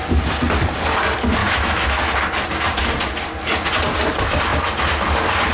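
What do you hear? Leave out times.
Rubber-gloved hands wiping and scrubbing a toilet with a cloth.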